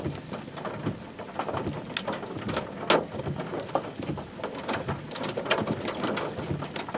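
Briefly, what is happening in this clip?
Steady rain pattering, with many sharp individual drops striking close by.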